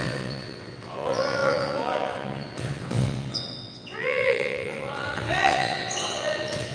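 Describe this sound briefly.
A volleyball being struck again and again during a rally, several sharp smacks of serve, set and spike, echoing in a large gym, with players' voices calling over them.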